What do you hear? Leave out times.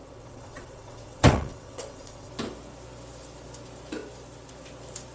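Kitchen clatter.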